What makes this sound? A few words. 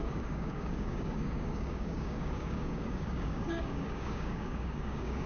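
car horn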